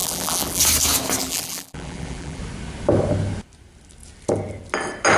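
A paper towel rubs and scrapes along a steel knife blade, then after a cut come a few sharp clinks and a brief ring of metal against an enamel plate.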